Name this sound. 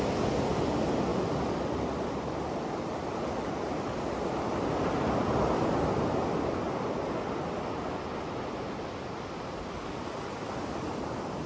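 surf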